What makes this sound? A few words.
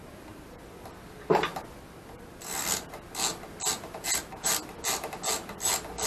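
ratchet wrench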